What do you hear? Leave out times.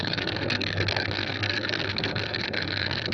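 Mountain bike tyres rolling over a loose gravel road at riding speed, with wind noise on the action camera's microphone; a steady, unbroken rolling noise.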